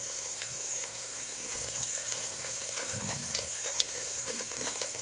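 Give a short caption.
Sliced onions frying in hot oil, sizzling softly as they brown.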